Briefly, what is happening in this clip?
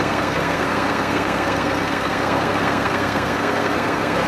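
Small DC gear motors of a miniature model tractor and its rotary sweeper brush running steadily: a constant buzzing whir of motors and gears as the spinning brush sweeps the ground.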